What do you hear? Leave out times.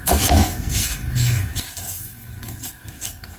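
A silicone spatula stirs and scrapes a thick milk-powder burfi dough, with sugar in it, around a nonstick pan. It makes a quick run of scraping strokes.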